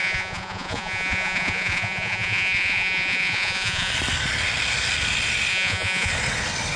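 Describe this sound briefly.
Homemade RC 4x4 car's motor and drivetrain whining as it drives over snow and ice.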